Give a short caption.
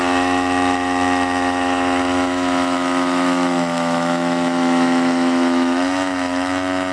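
The engine and propeller of a Yak 55 3D radio-controlled aerobatic model running while the plane hovers on its prop. The pitch rises and falls steadily as the throttle is worked to hold the hover.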